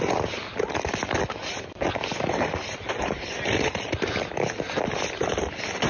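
Footsteps crunching in snow on lake ice, a step roughly every half second, as someone walks steadily across.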